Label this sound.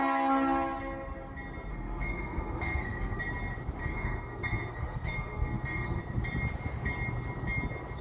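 train horn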